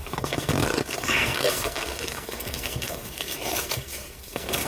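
Rubber shift boot being pulled up and off a manual gear lever: irregular rustling, rubbing and small clicks of rubber and plastic being handled.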